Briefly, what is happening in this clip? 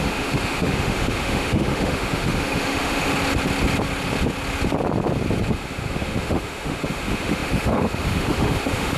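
Challenger WR9740 windrower running.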